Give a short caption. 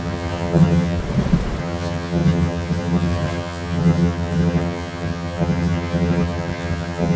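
Train cabin ambience: a steady low rumble of a train in motion.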